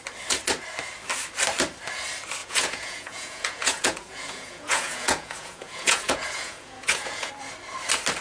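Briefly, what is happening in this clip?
Hands kneading gözleme dough in a plastic bowl.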